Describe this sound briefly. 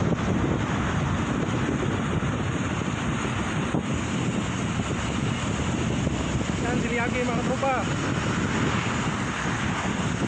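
Steady rushing wind buffeting the microphone of a camera carried on a moving bicycle.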